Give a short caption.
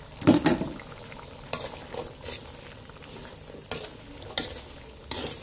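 Squid and chili paste sizzling in an aluminium wok while a metal ladle stirs them.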